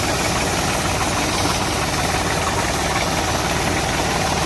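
A motor running steadily with a fast, even low pulse, under a constant hiss of water being sprayed over a tractor; the hiss comes up at the start.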